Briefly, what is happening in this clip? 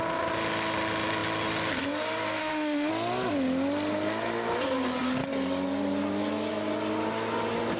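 Toyota Cressida's 2JZ straight-six doing a burnout to heat the rear tyres before a drag run.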